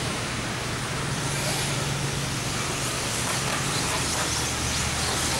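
Radio-controlled off-road buggies racing on a dirt track over a steady background din, with a run of short ticks and knocks as the pack comes through about three and a half seconds in.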